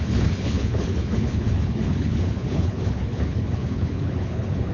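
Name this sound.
freight train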